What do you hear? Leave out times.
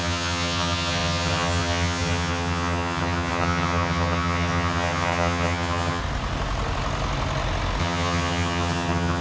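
A procession of vintage tractors driving past one after another, their engines running steadily low and loud, each swelling and fading as it passes.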